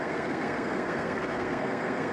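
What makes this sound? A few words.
airliner cockpit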